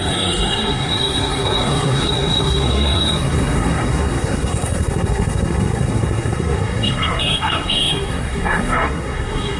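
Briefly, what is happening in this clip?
Busy city street traffic with a steady rumble of engines.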